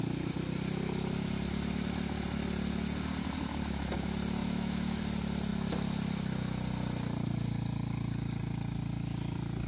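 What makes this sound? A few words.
motorcycle engine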